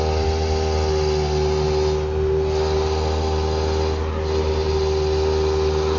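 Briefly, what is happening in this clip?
Toyota GR Yaris Rally1 car's turbocharged 1.6-litre four-cylinder engine idling steadily at a fast, even idle.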